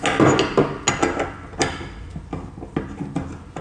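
Green plastic threaded pipe sleeve being screwed onto the threaded end of a stainless steel magnetic water treatment tube: scattered light clicks and knocks of plastic on metal, most in the first two seconds and one more near the end.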